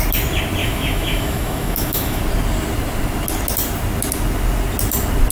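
Computer mouse buttons clicking about a dozen times, singly and in quick pairs and clusters, over a faint low hum.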